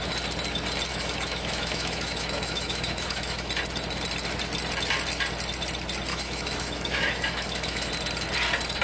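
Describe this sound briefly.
Tractor engine running steadily, turning a PTO-driven cone screw log splitter as the screw bores into a wet ash log. A few sharp cracks sound as the wood splits.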